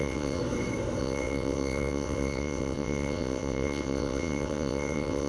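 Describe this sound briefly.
Steady low hum and rush of background noise.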